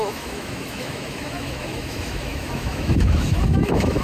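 Street noise on a paved city square: a low rumble rises sharply about three seconds in, typical of a motor vehicle passing close. A brief voice sounds at the very start.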